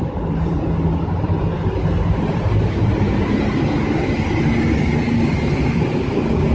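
Steady low rumble of vehicles, with a faint high whine in the second half.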